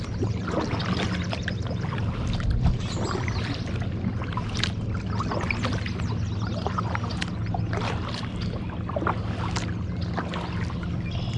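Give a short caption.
Kayak paddle dipping and splashing in lake water stroke after stroke, with water dripping off the blade.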